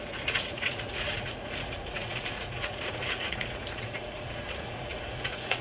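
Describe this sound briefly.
Funnel cake batter frying in hot oil in a small deep fat fryer: a steady crackling sizzle.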